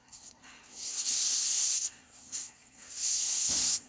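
Air hissing out of a car tyre's valve as a pressure gauge is pressed onto the stem. There are two hisses of about a second each, with short puffs before and between them.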